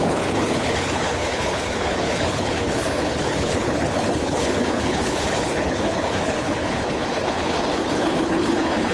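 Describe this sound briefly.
A freight train's cars rolling past at close range: a loud, steady rumble and clatter of steel wheels on the rails, with no horn sounding.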